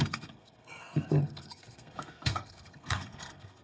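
Sharp metallic clicks and knocks, about five at irregular intervals, as a drilled-out rivet is pushed out with a screwdriver and the old blower motor is worked loose from its sheet-metal fan-kit housing.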